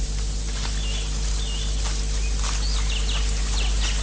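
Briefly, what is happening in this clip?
Birds chirping in short, scattered calls over a steady background hiss and low hum.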